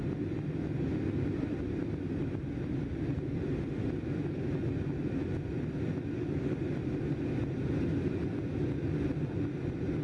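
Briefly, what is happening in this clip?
Steady cabin noise of an Airbus A320 airliner in flight, heard from a window seat: a low, even drone of engines and rushing air. It is loud and unchanging throughout.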